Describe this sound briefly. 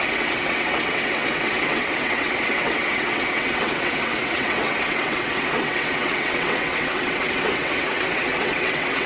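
Heidelberg MOZP sheetfed offset printing press running steadily: a continuous, even mechanical noise with a constant high whine.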